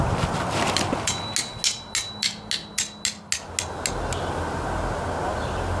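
About eleven quick, evenly spaced metallic strikes, a hammer driving a steel tent stake, each one ringing briefly. They start a little over a second in and stop about four seconds in.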